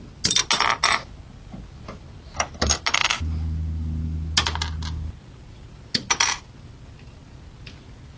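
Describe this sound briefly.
Side cutters snipping plastic model-kit parts off the sprue: scattered sharp snaps and clicks.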